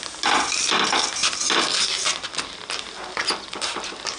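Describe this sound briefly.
Long steel spoon stirring and scraping thick tomato pickle paste around a stainless steel kadai.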